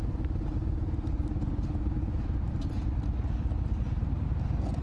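Motorcycle engines running: a steady low rumble.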